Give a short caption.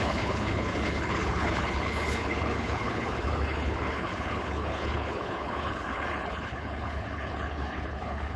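GO Transit bilevel commuter train running past on the adjacent track, pushed by its diesel locomotive.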